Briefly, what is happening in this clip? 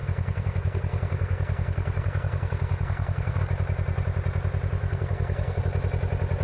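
Kawasaki Z650RS's 649 cc parallel-twin engine idling steadily with an even, rapid low pulse.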